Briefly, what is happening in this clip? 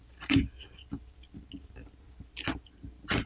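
Irregular small clicks, crackles and short peeling rasps from hands working inside an opened smartphone: flex cables and adhesive film are peeled back, and a roll of tape is pressed and rolled against the phone's frame.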